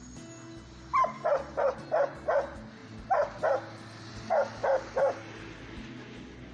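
Bhotia sheepdog barking: ten short barks in three quick runs, five, then two, then three.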